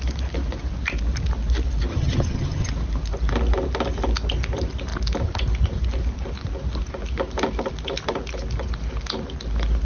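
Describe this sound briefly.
Kittens eating soft wet food from bowls: many small wet clicks and smacks of lapping and chewing, over a low steady rumble.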